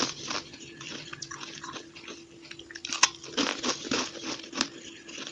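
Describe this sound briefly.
Close-up crunching bites and chewing of a block of compressed shaved ice, a dense run of irregular crisp crunches.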